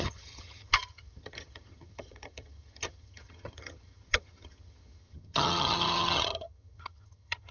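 A zipper opens a bag at the start, followed by scattered clicks and clatter as battery clamps and a portable 12-volt air compressor are handled. A little past the middle, the compressor's motor runs loudly for about a second, then winds down.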